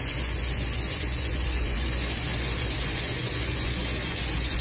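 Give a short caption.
Steady, even hiss with a low rumble underneath and no distinct events.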